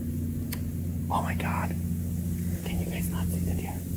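Hushed human whispering over a steady low hum of several even tones that starts just before and stops shortly after.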